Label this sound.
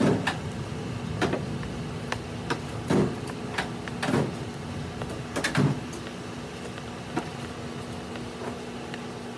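screwdriver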